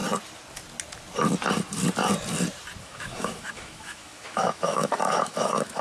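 Curved hand blade scraping the skin off taro corms in short rasping strokes: a few strokes, a pause, then a quick run of strokes near the end.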